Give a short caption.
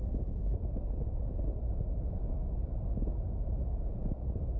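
Steady low rumble of a car driving along the road: tyre and wind noise, heaviest in the deep bass, with no change in pace.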